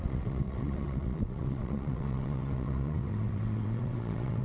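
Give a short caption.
Wind buffeting the microphone over a motor running under way.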